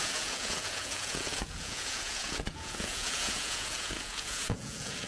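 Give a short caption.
Fireworks display: a steady crackling hiss from bursting stars and sparkling fountains, broken by several sharp bangs.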